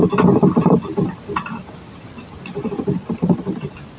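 Rapid scraping and clicking of a screwdriver forcing a small substitute screw into a laptop case post, dense at first, then quieter scrapes about two seconds in. The screw's thread pitch doesn't match, so it goes in tight.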